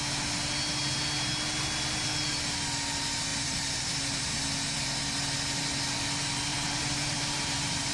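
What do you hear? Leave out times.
Drill press motor running steadily under load as a large bit bores through a clamped steel bar.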